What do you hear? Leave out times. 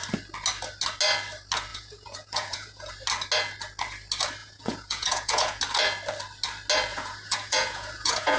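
Hand tools, screws and wire terminals clicking and clinking against metal as a replacement AVR is wired in at a brushed generator's alternator end.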